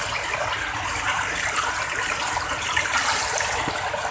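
Shallow floodwater running over a stony lane, a steady rush of water.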